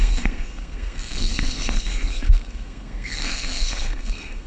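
Sea water washing against a jet ski in choppy swell, in hissing surges about every two seconds over a low wind rumble on the microphone. One sharp knock comes about two and a half seconds in.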